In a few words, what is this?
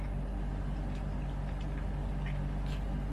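fork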